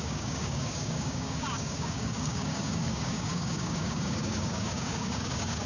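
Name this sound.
vehicle engine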